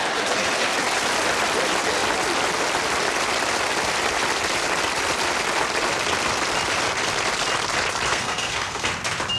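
Audience applause, a dense steady clapping that eases slightly near the end.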